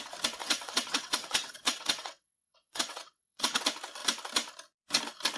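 Typewriter keys clacking in quick runs of strokes, about four runs broken by short pauses.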